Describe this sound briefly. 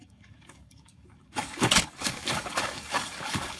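A large fish caught in a cast net thrashing in the water in the bottom of a boat, splashing.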